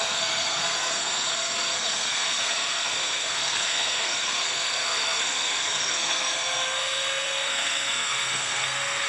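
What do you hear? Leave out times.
Handheld electric angle grinder running steadily, its disc worked over the surface of a fiberglass casting; a steady whine that wavers slightly in pitch.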